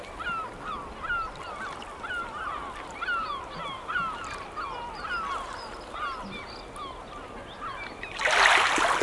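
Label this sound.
birds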